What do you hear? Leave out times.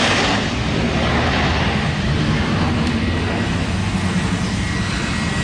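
Twin-engine Boeing 737 jets at takeoff thrust as the airliner rolls and climbs out.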